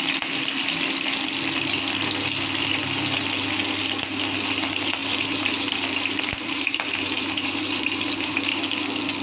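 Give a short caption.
Sliced green chillies and bay leaves sizzling in hot oil in a frying pan: a steady hiss, with a steady low hum underneath.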